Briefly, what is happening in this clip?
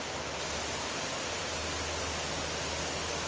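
A heavy rainstorm: a downpour hissing steadily and evenly, coming down hard.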